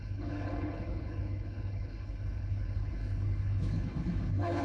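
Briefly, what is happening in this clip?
VIA Rail passenger train sounding its multi-note air horn as it approaches.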